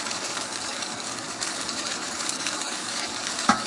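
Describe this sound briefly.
Steamed Chinese noodles sizzling in oil in a wok while being stir-fried with a ladle, starting a moment in after a brief silence.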